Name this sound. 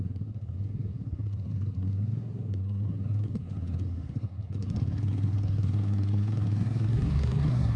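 motorcycle engine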